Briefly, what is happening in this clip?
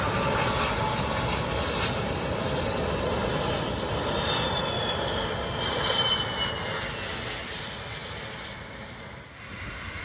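Boeing 747-400's four jet engines: a loud low roar as the jumbo passes on its landing approach.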